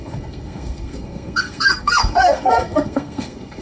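Young standard poodle puppies whimpering and squealing: a quick run of about seven high cries that slide down in pitch, starting about one and a half seconds in and lasting under two seconds. The puppies are jostling under their standing mother to nurse.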